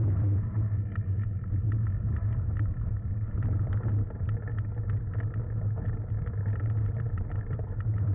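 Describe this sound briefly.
Mountain bike being ridden along a trail: a loud, steady drone with scattered rattling clicks from the bike.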